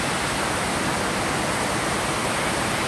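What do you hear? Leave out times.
Steady rush of water tumbling over rocks and a small waterfall in a river, an even hiss-like noise that does not change.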